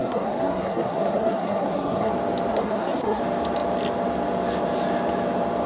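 Steady hum and hiss of a computer's cooling fan, with a few faint mouse clicks spread through it.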